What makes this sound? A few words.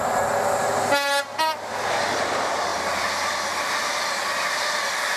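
train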